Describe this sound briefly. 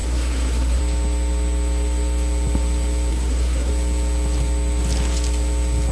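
Steady electrical mains hum.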